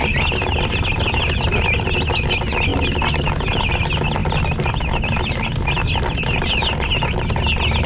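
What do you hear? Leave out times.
A flock of baby chicks peeping nonstop, many high, short chirps overlapping into a continuous chorus.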